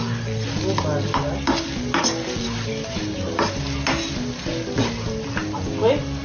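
Small fish (ndakala) frying in hot oil in a pan, sizzling, while a spatula stirs them. The spatula knocks and scrapes against the pan with about eight sharp clicks, the loudest about two and four seconds in.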